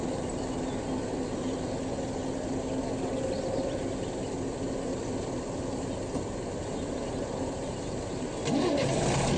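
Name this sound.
truck engine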